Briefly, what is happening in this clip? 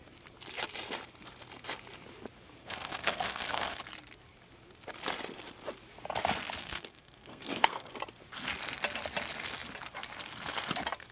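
Clear plastic bags of small camping gear crinkling and rustling in irregular bursts as they are picked up and shifted about by hand.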